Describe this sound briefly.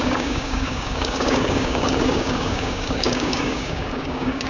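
Mountain bike descending a dirt trail at speed: wind buffeting the camera's microphone, tyres rolling over loose dirt and the bike rattling over bumps, with a steady hum through most of it.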